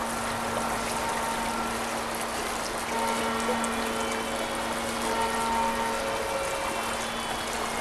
Brygidki, Gdańsk, Poland - Bells of St Bridget Church over the Radunia river
The noon bells of St Bridget Church over the Radunia river gurgling.
Apart from the standard city traffic noise there is the noise of glass polishers used nearby at the then newly built Heweliusza 18 office building.
Tascam DR-100 mk3, built-in Uni mics.
województwo pomorskie, Polska, 27 November 2019